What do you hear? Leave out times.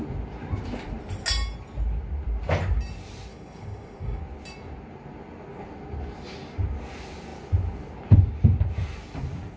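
Irregular knocks, clanks and thumps of a loaded axle bar and its plates being handled in a power rack during a seated strict press set.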